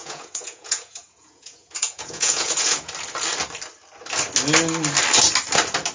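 Clear plastic packaging crinkling and rustling as it is handled and pulled open by hand, in uneven bursts with the loudest crackle near the end. A short hummed murmur from a man comes just before it.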